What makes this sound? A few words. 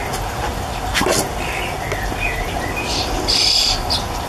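starling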